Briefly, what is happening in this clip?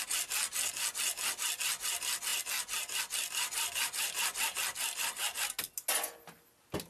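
Hand hacksaw cutting through a 1/8-inch brass rod clamped in a vise. There is a short run of strokes, a pause.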